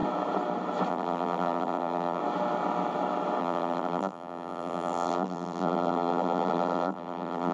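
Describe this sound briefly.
Radio Shack 12-795 multiband receiver putting out loud static hiss with steady whistling tones through it as the dial is tuned between stations.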